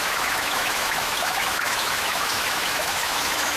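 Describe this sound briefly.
Shallow stream trickling over rocks, a steady quiet wash of water.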